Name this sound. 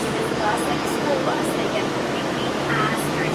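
street traffic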